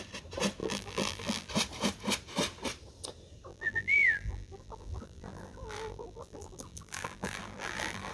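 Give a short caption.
Chickens clucking.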